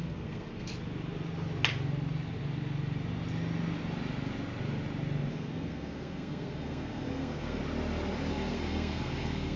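Low, steady motor-vehicle engine rumble, its pitch shifting lower about five and a half seconds in, with a short sharp click about one and a half seconds in.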